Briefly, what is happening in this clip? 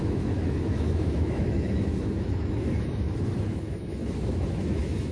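Freight cars of a long mixed freight train rolling past close by: a steady rumble of steel wheels on rail with clickety-clack over the rail joints and occasional faint high wheel squeals.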